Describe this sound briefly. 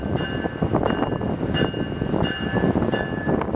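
Metrolink bilevel passenger train pulling slowly out of the station.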